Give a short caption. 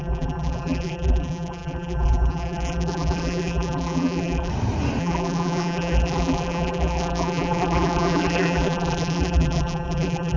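Double-stack intermodal well cars rolling past close by: a steady rumble of steel wheels on rail with some clickety-clack. It swells louder several times as trucks pass.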